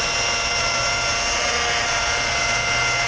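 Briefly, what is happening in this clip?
Makita electric rotary buffer running at speed with its pad pressed against window glass, buffing stains off: a steady, even motor whine with several high tones.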